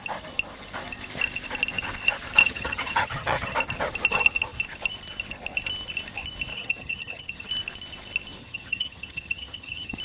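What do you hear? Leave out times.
The bell on a hunting dog's collar jingles on and on as the dog works through dry grass and brush, a high, flickering ring.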